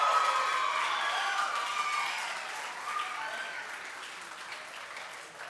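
Audience applauding and cheering a just-announced award winner, loudest at first and fading away over the last few seconds.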